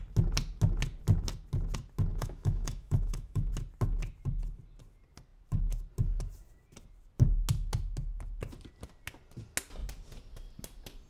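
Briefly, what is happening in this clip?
Clay being wedged and kneaded by hand on a workbench: soft rubbing and pushing with a few dull thumps.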